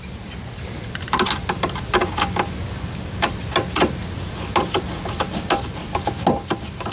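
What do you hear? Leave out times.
Hand tools on the metal terminal nuts of a battery disconnect switch: irregular sharp clicks and taps of pliers and a screwdriver as the nuts are held and tightened.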